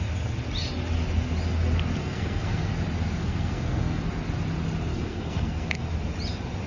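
Steady low rumble of background road traffic, with a few short high chirps scattered through it. The sound cuts out abruptly just before the end.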